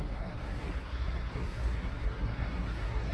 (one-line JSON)
{"date": "2011-05-10 13:44:00", "description": "Diegem, Stationsstraat - Abribus / Bus Stop.", "latitude": "50.89", "longitude": "4.44", "altitude": "32", "timezone": "Europe/Brussels"}